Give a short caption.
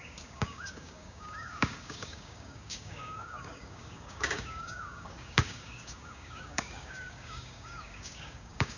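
Basketballs bouncing on a hard court.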